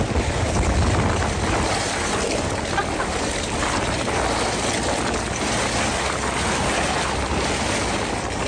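Sled sliding fast down a snow chute: a loud, steady rush of wind across the microphone mixed with the scrape of the sled over packed snow.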